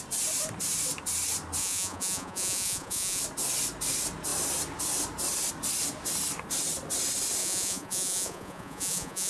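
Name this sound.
airbrush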